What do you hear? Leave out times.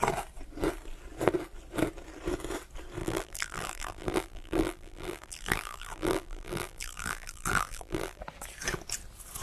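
Close-up crunching and chewing of frozen white chunks coated in green powder: a steady run of crisp, icy crunches with a regular chewing rhythm.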